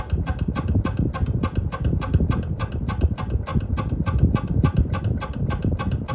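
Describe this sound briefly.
Hunter Coastal Breeze 44-inch ceiling fan running at high speed.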